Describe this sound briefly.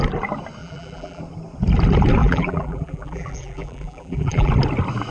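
Scuba diver breathing through a regulator underwater.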